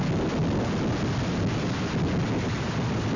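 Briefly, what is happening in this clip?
Car driving through deep puddles on a flooded dirt track: continuous loud rushing and splashing of water spray thrown against the car body, over the steady sound of the engine running, with wind buffeting the microphone.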